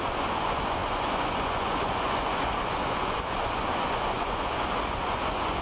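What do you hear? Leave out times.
Steady, loud rush of airflow and engine noise from a weight-shift microlight trike in level cruise. The pusher engine and propeller run at constant power, and the wind rushes over the wing-mounted camera.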